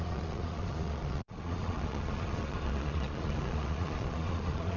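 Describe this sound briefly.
Tractor engine running steadily with a low drone, heard from the driver's seat while the tractor is driven.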